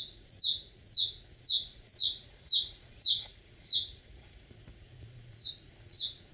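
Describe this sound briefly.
Domestic chick peeping.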